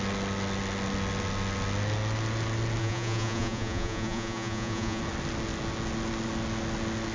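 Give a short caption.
Radio-controlled model airplane engine and propeller, heard from an onboard camera, running steadily at low throttle.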